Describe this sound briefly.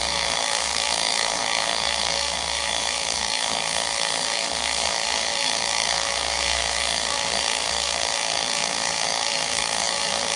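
AC TIG welding arc from an Everlast PowerTig 250EX on aluminium.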